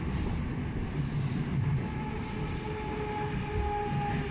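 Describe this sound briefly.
Rusich (81-740/741) Moscow metro train heard from inside a car, running through the tunnel with loud wheel-and-rail rumble and short high wheel squeaks.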